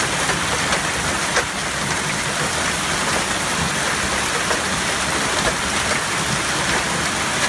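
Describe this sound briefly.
Hailstorm: hail and rain coming down hard, a dense steady hiss peppered with the sharp ticks of individual hailstones striking.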